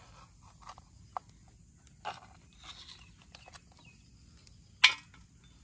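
Steady low outdoor background rumble with scattered faint clicks and taps, and two sharper clicks near the end, the first the loudest.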